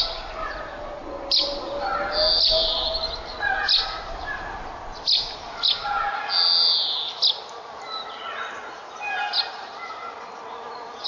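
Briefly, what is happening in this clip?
Outdoor birdsong: several birds chirping with short, high calls.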